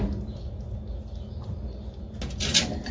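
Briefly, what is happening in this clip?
A spoon knocking against the rim and side of a metal pan of thick cream sauce.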